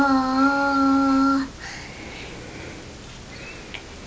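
A young girl singing, holding one long steady note that cuts off about one and a half seconds in, then a quiet small room.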